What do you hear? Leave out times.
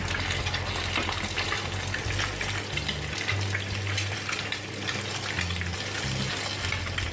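Eggs frying in hot oil in a nonstick frying pan, a steady crackling sizzle of many small pops and spits.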